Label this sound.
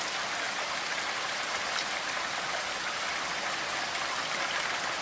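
rain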